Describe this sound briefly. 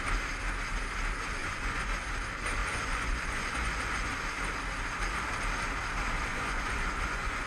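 Motorcycle cruising steadily at dual-carriageway speed, heard from the rider's position: a constant rush of wind and road noise over the mic with the engine's drone underneath, without pause or change.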